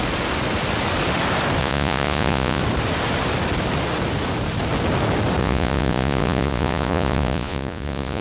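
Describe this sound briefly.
Wind rushing over the microphone of a motorcycle at highway speed, a steady loud roar with engine and road noise underneath.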